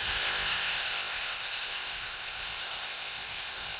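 Water splashed onto onions and spices frying on a hot tawa griddle, boiling off in a loud, steady sizzling hiss.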